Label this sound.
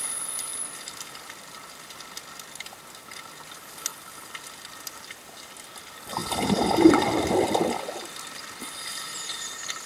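scuba bubbles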